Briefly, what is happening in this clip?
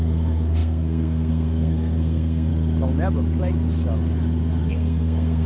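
Cabin drone of a twin-turboprop airliner climbing after takeoff: a steady, loud propeller and engine hum with several even tones layered over a low rumble, holding constant throughout.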